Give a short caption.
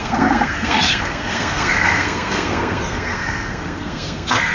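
Short harsh animal calls scattered irregularly, with a few sharp knocks.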